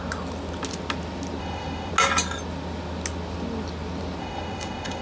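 Metal fork clinking against a ceramic plate while eating: scattered light clicks, with one sharp clink a little over two seconds in.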